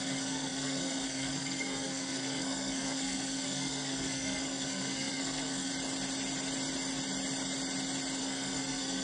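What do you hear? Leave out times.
Ship's hatch-cover hydraulic machinery running steadily, a loud mechanical hum with a constant low tone, as the hatch cover settles onto its landing pad.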